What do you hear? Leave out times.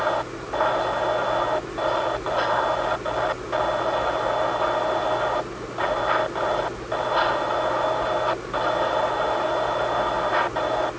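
Steady hiss from a video monitor's small speaker, relaying the room that its camera watches.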